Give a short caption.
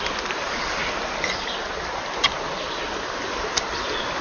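Shallow creek water running steadily over stones in a small riffle, with a few short sharp clicks now and then.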